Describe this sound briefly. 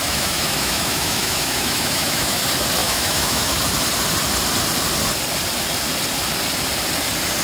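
Small creek waterfall pouring over a rock ledge into its plunge pool, heard up close as a loud, steady rush of splashing water.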